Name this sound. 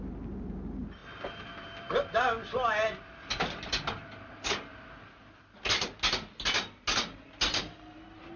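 submarine motor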